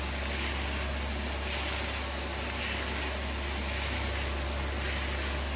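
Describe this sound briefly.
Stainless steel trough-shaped horizontal mixer running, its drive motor giving a strong steady low hum under the rushing rattle of granular material being churned by the agitator.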